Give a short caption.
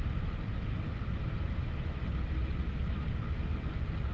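A steady engine drone over a low rumble, holding an even pitch without rising or falling.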